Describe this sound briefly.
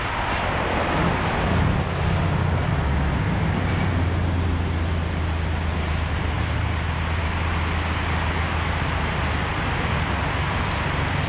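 Road traffic noise.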